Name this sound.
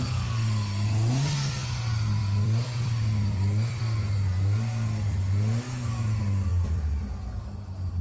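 car exhaust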